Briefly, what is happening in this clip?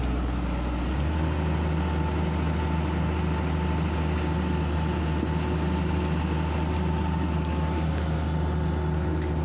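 Hitachi excavator's diesel engine running steadily, heard from inside the cab as the boom and bucket work.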